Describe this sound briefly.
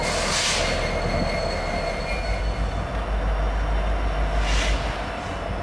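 Freight train cars and a diesel locomotive moving slowly through a rail yard.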